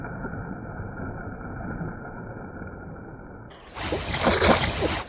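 Pool fountain jet splashing and rushing into the pool water, dull and muffled. About three seconds in, a louder, brighter rush of splashing noise lasts about a second and a half, then cuts off abruptly.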